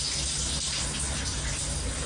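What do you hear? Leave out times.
Shower water running steadily and spattering on a person's head and hair as hair dye is rinsed out, inside a glass-doored shower cubicle.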